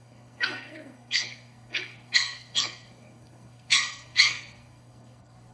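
A Brussels Griffon puppy barking during rough play: seven short, high-pitched yaps, five in quick succession from about half a second in, then two more after a brief pause.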